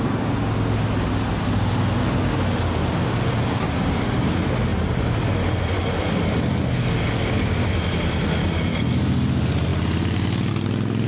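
A vehicle running close by: a steady low engine-like rumble, with faint high whining tones joining in during the second half.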